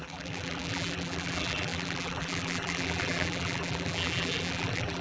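Steady hiss of heavy rain falling outdoors, with a low rumble of road traffic underneath.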